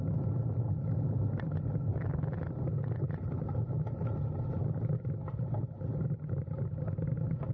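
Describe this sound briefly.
Steady low drone of the vehicle carrying the camera as it rides along a dirt path, with small bumps and rattles from the rough ground mixed in.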